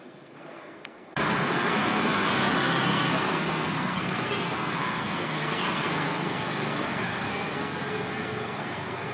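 Steady street traffic noise, an even rumble and hiss that starts abruptly about one and a half seconds in and eases slightly toward the end.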